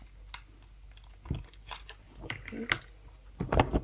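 Fingers tapping and clicking on a phone in irregular light taps, busier and louder near the end.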